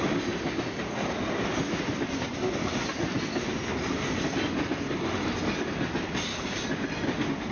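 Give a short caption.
Freight train cars rolling past at speed: a steady rumble of steel wheels on rail, broken by frequent irregular clicks and clacks.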